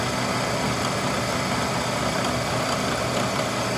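Milling machine running at a steady hum between cuts, the end mill clear of the stainless part, so no cutting is heard.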